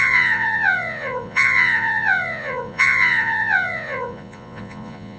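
A high-pitched wailing cry, heard three times in a row, each call sliding steadily down in pitch for about a second and a half; the three calls are nearly alike.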